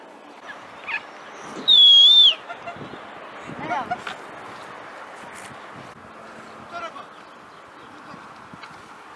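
A single loud whistled call lasting under a second, its pitch wavering, about two seconds in, over a steady open-air background with a few fainter calls.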